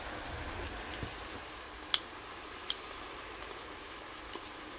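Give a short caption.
Marinated pork ribs simmering in a wok make a faint, steady hiss. A few separate sharp clicks sound.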